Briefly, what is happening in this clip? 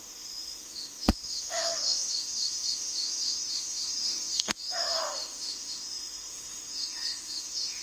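Night insects, crickets among them, trilling steadily in a high, pulsing chorus.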